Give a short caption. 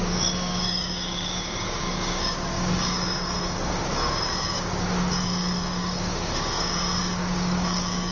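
Surface grinder running, its spindle giving a steady low hum.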